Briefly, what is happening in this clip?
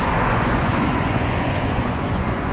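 Steady low rumble of distant city traffic.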